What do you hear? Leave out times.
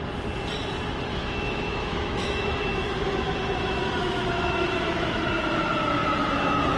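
New York City subway train pulling into a station, growing louder, with a whine that falls in pitch as it slows and a steady high squeal.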